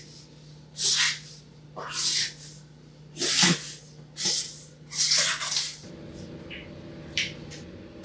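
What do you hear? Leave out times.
Flattened cardboard mailing box being handled.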